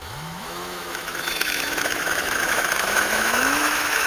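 Brushless electric motor and propeller of an RC model Cessna spooling up. Its whine rises quickly in pitch just after the start, holds steady, then climbs higher again a little after three seconds as the throttle is opened for takeoff.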